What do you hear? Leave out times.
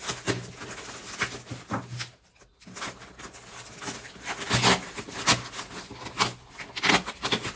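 A delivery package being opened by hand: its wrapping crinkling and tearing in irregular bursts.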